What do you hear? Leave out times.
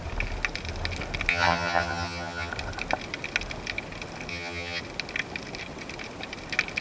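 Underwater ambience heard through a camera housing: a faint, steady crackle of many small clicks, with a few louder ticks.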